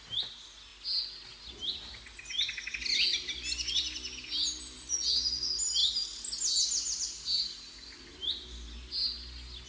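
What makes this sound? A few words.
bird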